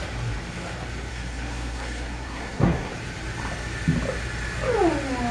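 Plastic Trackmaster toy track and engines being handled, giving a few light knocks over a low steady hum. A short falling tone comes a little after four and a half seconds in.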